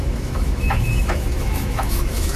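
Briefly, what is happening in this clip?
A few light clicks and taps of a carving knife against a cutting board as a roast Peking duck is carved, over a steady low hum.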